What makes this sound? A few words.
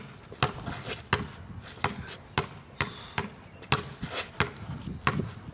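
basketball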